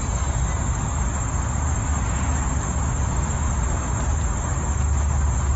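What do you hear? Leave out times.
Insects droning in one steady, high-pitched band without a break, over a low, even rumble.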